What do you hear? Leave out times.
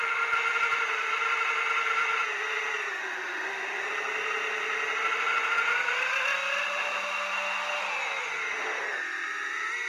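FPV drone's brushless motors and propellers: a faint steady whine while armed on the ground.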